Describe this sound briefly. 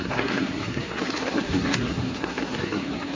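Mountain bike rolling fast down a dirt singletrack: steady tyre and rushing noise, with scattered clicks and rattles from the bike over bumps.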